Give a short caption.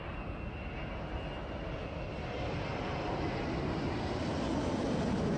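Airbus A380's four jet engines on landing approach as it passes low overhead.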